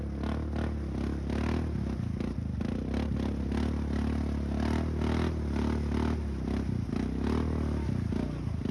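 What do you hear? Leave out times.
Suzuki KingQuad 750 ATV's single-cylinder engine revving hard and unevenly under load while the quad is stuck deep in thick mud, with the tyres churning and slapping mud throughout.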